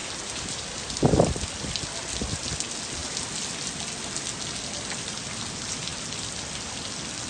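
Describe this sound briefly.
Heavy hurricane rain falling on a flooded street and standing water: a steady hiss of drops with scattered sharp ticks, and a few dull low bumps.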